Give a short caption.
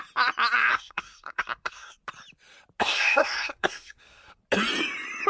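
A person laughing hard.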